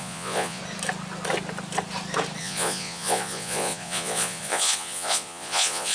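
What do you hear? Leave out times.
Hand-milking a cow into a metal pail.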